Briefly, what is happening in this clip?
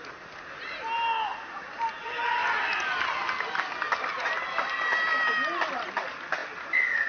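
Players and sideline spectators at a rugby league game shouting and calling during play.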